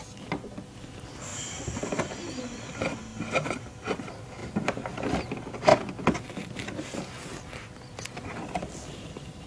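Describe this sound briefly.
Hands working a carbon-fibre side splitter into position under the car: scattered light knocks, clicks and rubbing.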